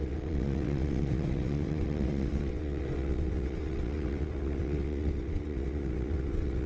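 Kawasaki Ninja 250R's small parallel-twin engine cruising in sixth gear at freeway speed, a steady hum that holds one pitch throughout, over a heavy low rush of wind and road noise.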